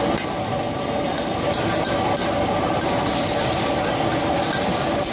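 Mutton sizzling as it fries in a karahi, stirred with a metal ladle that clicks against the pan several times, over a steady hum.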